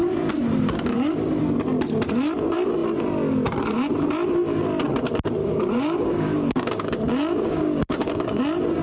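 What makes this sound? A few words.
car engine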